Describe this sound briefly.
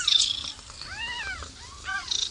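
Newborn kittens mewing.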